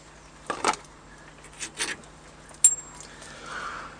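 A few faint short clicks and knocks of small parts being handled by hand, with no machine running: one about a second in, a pair around two seconds, and a sharper click with a brief high ring near three seconds.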